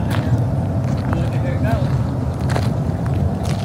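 Low, steady rumble of a distant jet airliner taking off, with a few light clicks and faint voices over it.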